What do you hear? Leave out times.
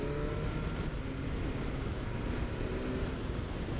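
BMW S1000R's inline-four engine under hard acceleration.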